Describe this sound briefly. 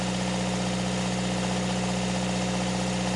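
Bus's onboard engine-driven generator set running at a steady speed, its clogged fuel filter, the cause of its trouble, just cleared of debris.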